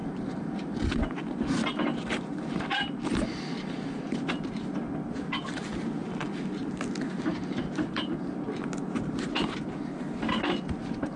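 Hand-stitching a new welt on a leather cowboy boot: irregular clicks, taps and short rasps as the awl and thread are worked through the leather, over a steady low hum. The loudest knocks come about half a second in and near the end.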